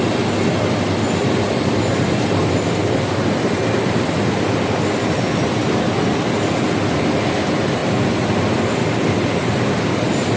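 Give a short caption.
Central-impression flexographic printing press running at production speed, about 198 metres a minute, printing a kraft paper web: a steady, even mechanical running noise of rollers and drives with a low hum underneath.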